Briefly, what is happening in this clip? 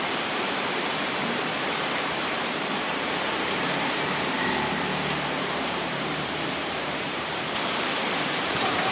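Steady downpour of rain falling on a wet concrete yard, an even hiss with no let-up.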